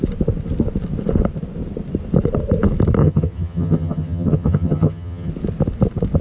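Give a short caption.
Mountain bike rattling and knocking over a rough dirt trail.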